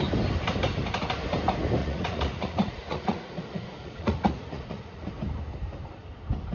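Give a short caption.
Marine Liner rapid electric train passing close by, its wheels clacking over the rail joints.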